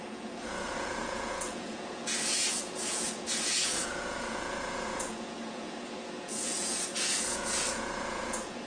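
Airbrush spraying primer in several short hissing bursts over a steady background hum.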